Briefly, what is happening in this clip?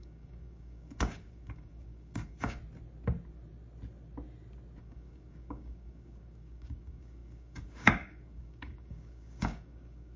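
Chef's knife slicing through carrot and knocking on a wooden cutting board.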